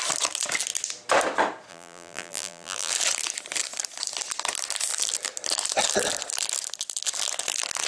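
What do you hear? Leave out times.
A foil trading-card pack from a cardboard hobby box is crinkled and torn open, crackling in dense bursts.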